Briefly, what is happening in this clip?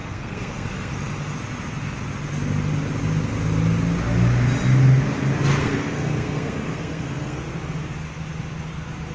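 Road traffic at a bend: motor scooters and cars running past.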